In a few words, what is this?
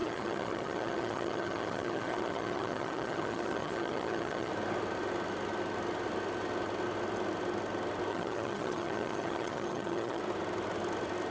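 motor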